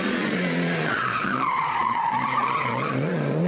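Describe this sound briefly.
Rally car engine revving hard, rising and falling in pitch through gear changes as the car drives through a bend.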